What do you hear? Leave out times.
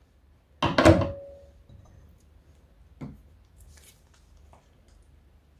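Plastic piping bag crinkling and clicking as it is squeezed over a plastic mixing bowl, in scattered short bursts.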